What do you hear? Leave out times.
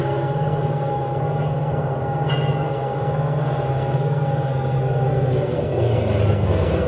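Diamond Z 1260 tub grinder running under load as it grinds round cotton bales.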